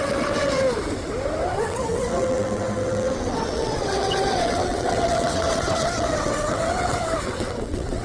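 Motor of an RC hydroplane running on the water, a whine whose pitch dips and climbs again several times as the boat turns and runs its pass.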